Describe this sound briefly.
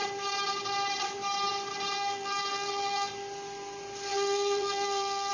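CNC router spindle whining at a steady high pitch while its V-bit carves a wooden door panel, with the rasp of the cut running underneath.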